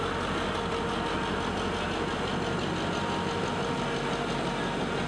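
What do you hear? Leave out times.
EMD G8 diesel-electric locomotive's eight-cylinder two-stroke diesel engine running as the locomotive rolls slowly past at close range. A loud, steady drone with a held tone.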